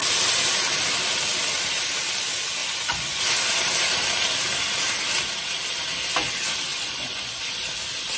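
A hot frying pan sizzling hard as chicken broth is poured in to deglaze the browned chicken drippings, the hiss fading gradually as the liquid heats. A couple of faint clicks come partway through.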